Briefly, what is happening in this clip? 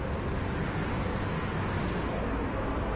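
Steady rumble of a paint booth's ventilation.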